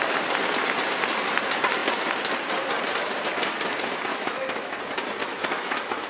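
Arena crowd applauding after a rally, a dense patter of clapping that thins out and fades towards the end, leaving a few single claps.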